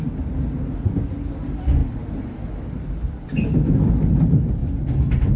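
A 1981 LHB GT6 articulated tram with B4 trailer running, heard on board: a steady low rumble of motors and wheels on the rails. About three seconds in there is a sharp click with a brief high ring, and the rumble grows louder after it, with scattered clicks.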